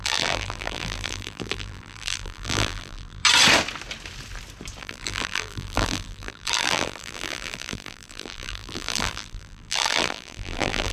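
Broken concrete rubble and soil being scraped and dragged with a long-handled tool, a dozen or so short grating strokes every second or two.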